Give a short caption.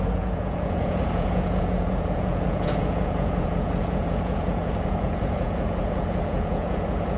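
Diesel-electric locomotive engine running with a steady low drone.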